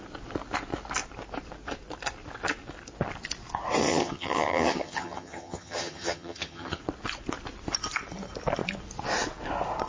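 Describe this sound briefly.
Close-miked eating: wet chewing and smacking of mouthfuls of rice with tomato and egg, with sharp clicks of chopsticks against a ceramic bowl.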